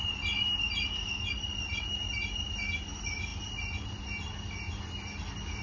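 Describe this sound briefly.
BNSF double-stack intermodal train rolling slowly past: low rumble of the cars on the rails.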